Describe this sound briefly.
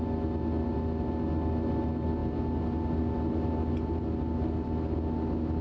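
Airbus A320-232's IAE V2500 turbofan engines and airflow heard inside the cabin during the climb: a steady drone with several constant humming tones over a low rumble and rush of air.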